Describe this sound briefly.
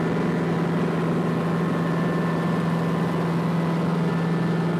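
Schweizer 300CBi helicopter in cruise flight, heard from inside the cockpit: its four-cylinder Lycoming piston engine and rotors drone steadily at constant power. A deep hum carries faint higher whining tones above it.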